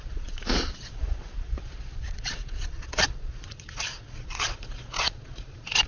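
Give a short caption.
Folding knife with a 20CV steel blade scraping and shaving wet, partly frozen dead wood in repeated short strokes at irregular intervals. It is the sound of whittling away the soaked outer layer to get to dry wood inside.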